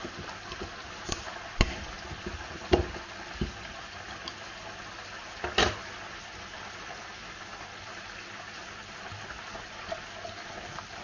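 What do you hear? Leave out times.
Lager poured from a glass bottle into a glass, a steady fizzing, splashing fill with a few sharp clicks.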